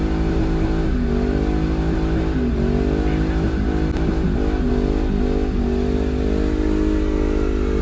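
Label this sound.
car engine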